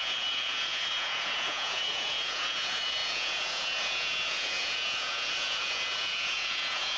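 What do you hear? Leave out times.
Boeing T-43A (U.S. Air Force 737-200) taxiing, its two Pratt & Whitney JT8D turbofans running at low power: a steady jet whine with several high whining tones.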